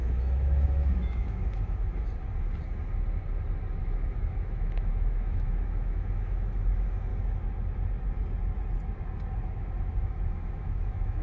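Car interior noise while driving slowly: a steady low engine and road rumble heard from inside the cabin.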